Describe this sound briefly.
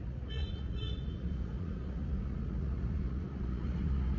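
Beach-road traffic.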